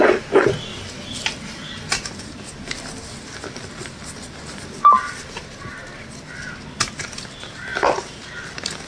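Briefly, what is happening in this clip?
Hands crumbling small moulded powder blocks and squeezing and pressing handfuls of fine white powder.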